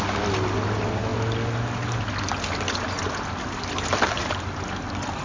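Running, splashing water, with a low steady hum that fades out about two seconds in and a single sharp click near the end.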